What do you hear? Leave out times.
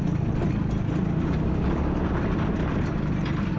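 Helix 150 go-kart's 150cc four-stroke engine running as the kart is driven, its pitch rising and falling with the throttle.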